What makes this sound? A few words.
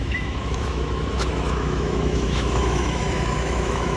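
vehicle engine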